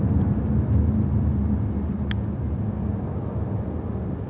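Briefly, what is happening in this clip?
McDonnell Douglas MD-80 airliner's rear-mounted JT8D jet engines at takeoff power during the takeoff roll.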